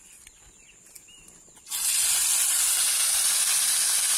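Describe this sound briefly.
Fish pieces going into hot oil in a frying pan.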